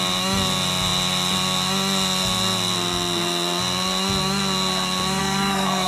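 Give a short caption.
Chainsaw held at high revs, cutting into a log with a steady, unchanging pitch. Irregular dull knocks from axe strikes on the same log sound underneath.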